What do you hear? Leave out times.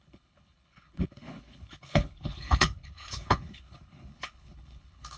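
Plastic petri dishes of agar and a scalpel being handled: irregular clicks, taps and knocks.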